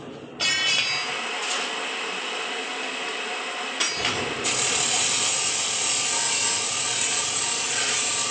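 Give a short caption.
Electric bar-bending machine running as its turning die bends a square steel bar into a scroll, with a steady hum under a harsh scraping and grinding of steel on steel.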